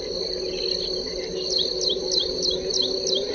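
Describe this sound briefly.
Insects in a high, steady cricket-like trill.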